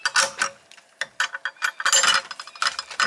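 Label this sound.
gate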